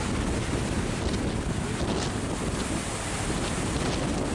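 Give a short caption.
Strong wind buffeting the microphone: a loud, steady rumbling hiss that covers everything else.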